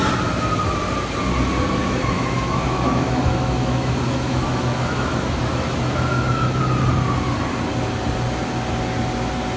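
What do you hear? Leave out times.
Steady machinery noise with a constant low hum and faint, wavering high whines drifting up and down in pitch.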